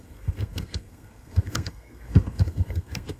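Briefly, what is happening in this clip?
Typing on a computer keyboard.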